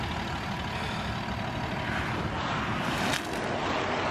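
Diesel engine of a flatbed tow truck running close by, a steady loud rumble.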